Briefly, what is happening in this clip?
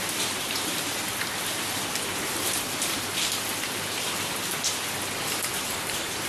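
Light rain falling: a steady hiss dotted with many sharp ticks of single drops landing.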